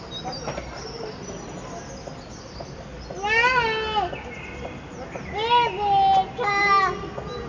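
Three loud, high-pitched drawn-out voice calls, each rising then falling in pitch: one around the middle, then two close together in the last third, over a steady background hiss.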